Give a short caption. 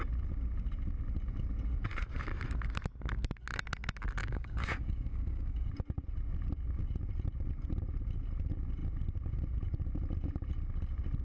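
Steady low engine and road rumble with wind noise inside a moving vehicle's cabin at highway speed.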